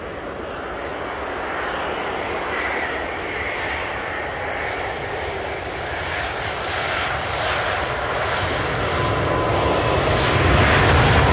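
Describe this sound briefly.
Boeing 787-8's Rolls-Royce turbofans whining louder as the jet comes in on final approach.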